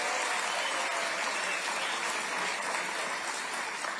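A large audience applauding: steady, dense clapping that eases slightly near the end.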